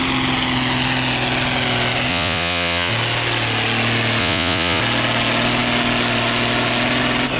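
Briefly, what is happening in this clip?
International 784 pulling tractor's diesel engine running hard under load as it drags the weight sled. The engine note is steady and sags slowly in pitch.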